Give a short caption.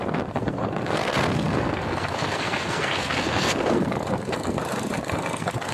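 Wind buffeting the microphone: a loud, steady rush of noise with a few sharper gusts.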